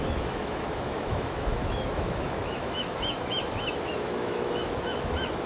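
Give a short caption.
Steady rushing wash of ocean surf and wind, with small birds chirping now and then and a few short, low honking calls.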